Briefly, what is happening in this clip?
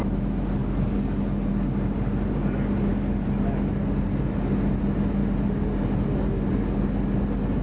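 Steady roar of engines and rushing air inside a Boeing 747's passenger cabin during its descent, with a constant low hum under it.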